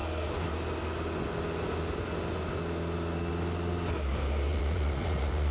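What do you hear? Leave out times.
BMW K1100LT motorcycle's inline four-cylinder engine running under way, heard from the rider's seat.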